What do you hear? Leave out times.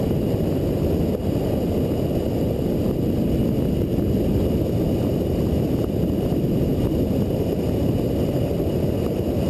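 The 5.0 V8 of a 2012 Mustang GT with a Borla ATAK exhaust, driven hard through an autocross course, revving up and down between corners.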